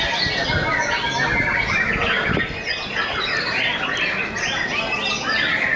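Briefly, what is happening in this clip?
Many caged white-rumped shamas singing at once: a dense, unbroken tangle of overlapping whistled phrases, trills and harsh notes.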